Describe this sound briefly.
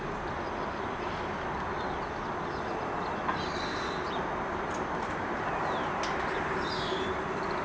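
Steady, distant traffic rumble with a faint low hum, and a few faint, brief bird chirps over it.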